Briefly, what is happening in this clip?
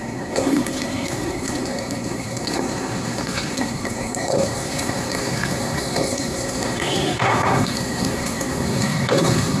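Sliced onions frying in hot oil, a steady light sizzle and crackle, with a spatula stirring and knocking against the pot several times.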